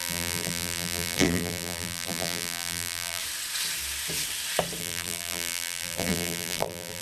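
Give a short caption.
Cubed beef sizzling as it browns in hot olive oil in a metal pot, stirred with a wooden spoon. The spoon knocks against the pot several times, each knock ringing briefly.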